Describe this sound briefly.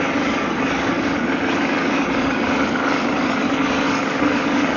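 Small feed pellet mill running under load: a steady mechanical hum and rattle as feed is pressed through the die and pellets pour from the chute.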